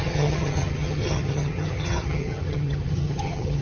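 Mouthfuls of noodle soup being slurped and chewed, a few faint, brief slurping sounds in the first half, over a steady low hum of the room.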